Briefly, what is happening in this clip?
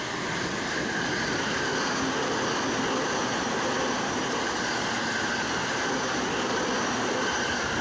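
Joban Line trains passing close below.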